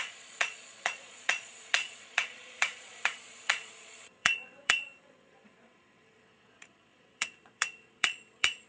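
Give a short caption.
Hand hammer striking a red-hot railroad-spike tomahawk head on an anvil while forging it, with a bright ring on each blow.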